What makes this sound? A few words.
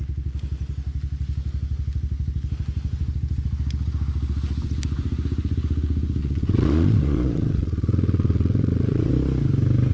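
dirt bike engine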